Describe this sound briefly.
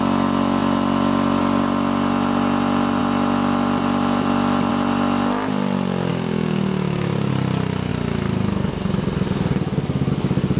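Yamaha NVX 125 scooter's single-cylinder engine running through a WRX stainless full-system exhaust with the 23 mm cone-shaped baffle fitted.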